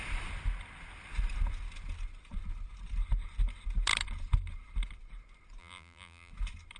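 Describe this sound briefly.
Wind buffeting a helmet-mounted camera's microphone during a downhill mountain bike run, with the bike rattling over a rough dirt trail.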